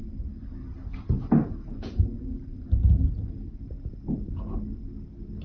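Apples and oranges being picked up and set down on a tabletop: a handful of short knocks, the heaviest about two and a half seconds in.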